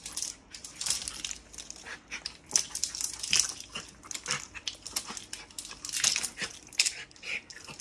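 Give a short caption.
Miniature schnauzer's claws clicking and scrabbling on a wooden floor in quick, irregular taps.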